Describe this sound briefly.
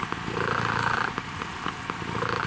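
A domestic cat purring quietly and continuously while being petted.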